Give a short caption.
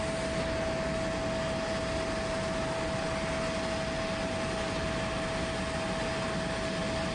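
Jet engines running steadily, a constant whine over an even rush of noise that neither rises nor fades.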